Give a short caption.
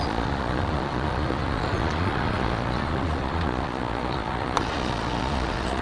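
Siemens Desiro electric multiple unit (SŽ series 312) pulling slowly into the station with a steady low rumble.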